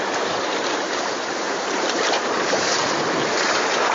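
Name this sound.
sailboat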